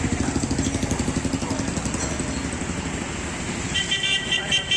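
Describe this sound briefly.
Street traffic with motorbikes and cars passing and several vehicle horn honks.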